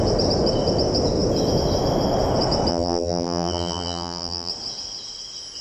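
Outdoor ambience: a steady high-pitched insect trill with a few short chirps, over a low background rumble, fading gradually toward the end.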